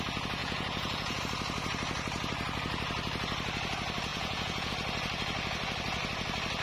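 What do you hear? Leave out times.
Table-mounted circular saw ripping sengon (albizia) planks lengthwise, the blade running continuously through the wood.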